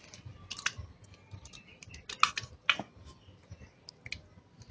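A few faint, sharp clicks and small plastic sounds as aloe vera gel is squeezed from a plastic squeeze bottle onto a metal spoon in a plastic bowl, the loudest about halfway through.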